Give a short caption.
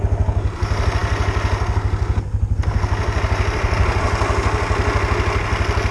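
Yamaha Kodiak 450 ATV's single-cylinder engine idling steadily while the quad stands still.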